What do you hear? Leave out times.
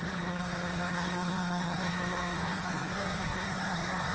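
Electric motors and propellers of a multicopter in flight, recorded on board: a loud, steady whirring drone whose overtones waver up and down in pitch as the motor speeds change.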